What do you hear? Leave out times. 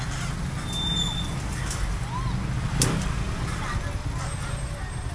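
Steady roadside traffic.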